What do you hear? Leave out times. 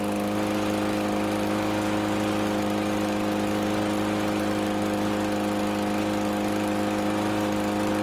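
Cub Cadet walk-behind lawn mower's small engine running steadily just after starting.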